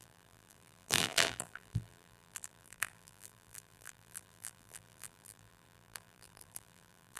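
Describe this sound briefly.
Small metal clicks and taps of a precision screwdriver and fingers working the screws and metal frame of a smartphone being taken apart.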